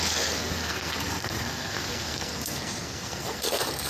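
Pond water splashing at the bank as hands work in it, a short cluster of splashes a little before the end, over a steady faint outdoor hiss.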